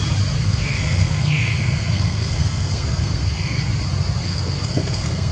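Steady low rumble of distant road traffic under a steady high insect hum. A few short whistled calls fall in pitch, about a half, one and three seconds in.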